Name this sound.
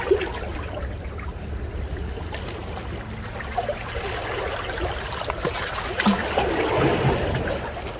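waves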